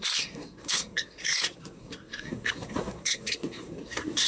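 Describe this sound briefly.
Parrot chicks giving harsh, raspy food-begging calls while being hand-fed from a syringe.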